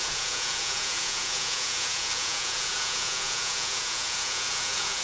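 Kitchen tap running at full flow, a loud steady rushing hiss of water, as bottles are rinsed under it to soften and remove their labels.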